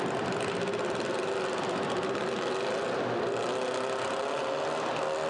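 Engines of several compact demolition derby cars running and revving at once, a loud, steady mass of engine noise with pitches wavering up and down.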